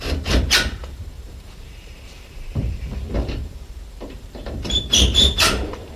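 Cordless drill driving screws into an IBC tank's steel cage in short bursts, in three groups about a second, two and a half, and four and a half to five seconds in.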